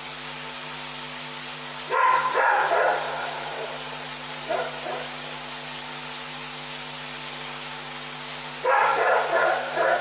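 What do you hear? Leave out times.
Dog barking in short runs of several quick barks.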